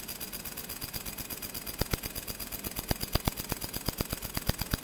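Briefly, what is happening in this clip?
A 50 W JPT MOPA fiber laser marker engraving a photo into a mirror-finish metal tag: a steady machine hum with a faint high whine, and the pulsed beam ticking on the metal.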